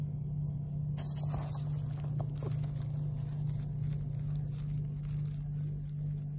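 A steady low hum throughout, the loudest sound. From about half a second in, soft rustling and scraping with small clicks as a gloved hand presses green onion bases into potting soil in a plastic planter.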